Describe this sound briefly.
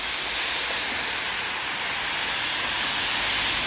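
Street traffic: cars passing on a wet, slushy road.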